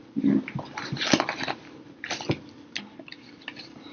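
Paper and a cardboard gum packet rustling and crinkling as they are handled, with a few sharper clicks.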